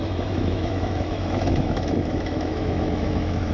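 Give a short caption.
Dirt bike engine running while the bike is ridden along a dirt trail, its note wavering up and down with the throttle.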